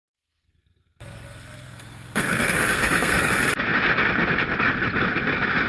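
Duck boat under outboard power pushing through a sheet of thin ice, the ice crackling and scraping along the hull over the running motor. It starts about a second in and gets much louder about a second later.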